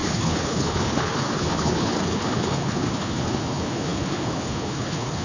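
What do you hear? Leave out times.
Shredded cabbage and greens sizzling steadily on a large hot flat steel wok just after being tipped in, over a low steady rumble.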